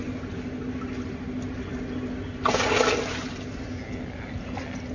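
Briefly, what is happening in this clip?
Water splashing in several short surges.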